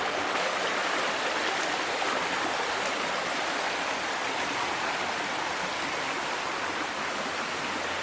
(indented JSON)
{
  "title": "Holmfirth, West Yorkshire, UK - WLD 2015 Following the Holme downstream",
  "date": "2015-07-18 23:50:00",
  "description": "Walking along the river in the dark, following the direction of the river, the sound flows from left to right and the volume rises and falls.\nRecorded with a zoom H4n's internal mics.",
  "latitude": "53.57",
  "longitude": "-1.78",
  "altitude": "147",
  "timezone": "Europe/London"
}